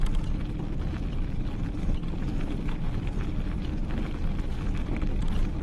neoscenes: cycling around the munitions bunkers
UT, USA, 16 April 2010